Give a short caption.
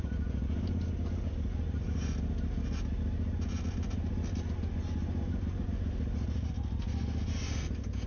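Polaris RZR Turbo S side-by-side UTV's turbocharged twin-cylinder engine running under load as it crawls a rutted dirt trail.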